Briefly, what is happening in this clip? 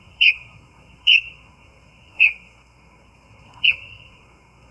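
Osprey calling.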